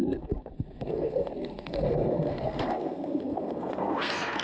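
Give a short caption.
Muffled rushing and gurgling of a swollen, muddy river heard with the microphone underwater.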